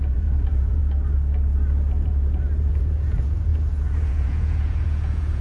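Steady low rumble of a Mitsubishi Pajero 4WD driving along soft beach sand, heard from inside the cabin.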